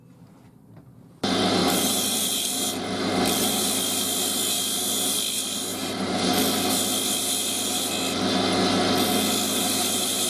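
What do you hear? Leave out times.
Wood lathe running with a steady hum while a gouge cuts across the face of a spinning wooden blank, giving a continuous scraping hiss with a few short dips.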